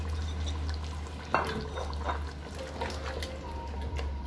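A silicone spatula stirring chunks of potato through a wet tomato curry in a nonstick pot, with wet squelching, small scrapes and one sharper knock about one and a half seconds in, over a steady low hum.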